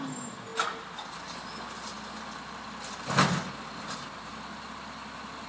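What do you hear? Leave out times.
Automated side-loader garbage truck's engine running as it pulls up.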